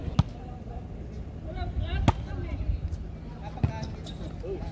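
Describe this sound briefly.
Volleyball rally.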